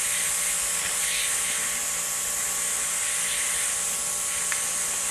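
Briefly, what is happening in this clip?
Iwata HP-CS Eclipse airbrush spraying.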